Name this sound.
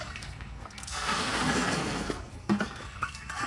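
pouring water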